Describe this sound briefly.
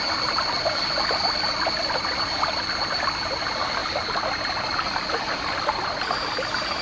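Small rocky forest stream trickling and babbling, with a chorus of higurashi (evening cicadas) calling in a steady high-pitched tone above the water.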